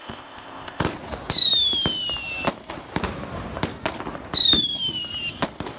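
Fireworks going off: a string of sharp bangs and pops. Twice, about one and a half seconds in and again near four and a half seconds, a whistling firework lets out a shrill whistle that falls in pitch for about a second.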